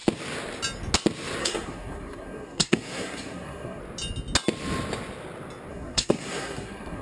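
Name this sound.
rifle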